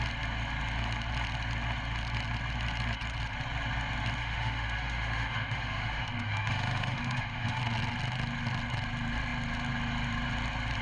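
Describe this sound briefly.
Coleman CT200U mini bike's 196cc single-cylinder four-stroke engine running steadily while riding.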